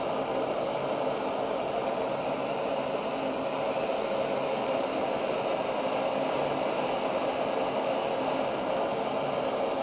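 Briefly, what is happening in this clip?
Handheld gas blowtorch burning with a steady hiss, its flame heating the nozzle of a screw oil press's press head.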